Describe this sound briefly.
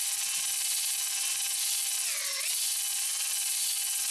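Cordless drill spinning an oiled 240-grit flex hone back and forth in a Chevy 350 cylinder bore, deglazing the wall to restore the crosshatch.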